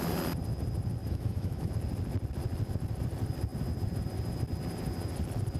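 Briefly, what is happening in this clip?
Turbine-powered offshore race boats running flat out: a steady high turbine whine over a low engine rumble and water rush.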